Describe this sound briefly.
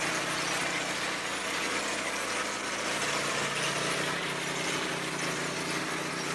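V Tex 400 stucco spraying rig running steadily while spraying a stucco color coat: a constant machine hum under a continuous hiss of air and material leaving the spray gun.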